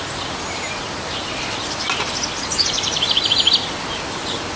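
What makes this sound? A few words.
bird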